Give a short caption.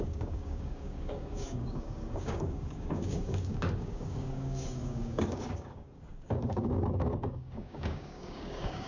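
EZ-Pack rear-loader garbage truck's diesel engine running while a wheeled plastic trash cart is tipped into the rear hopper. Repeated knocks and clanks come from the cart and the tipper.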